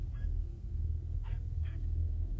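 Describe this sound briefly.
A steady low rumbling drone, with about a dozen short, sharp high sounds scattered over it in uneven clusters, like yips or clicks.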